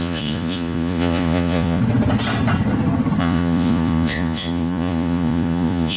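Steady low mechanical rumble under scattered clinks and taps of steel utensils: a ladle, pot lids and bowls being handled, a few of the clinks ringing briefly.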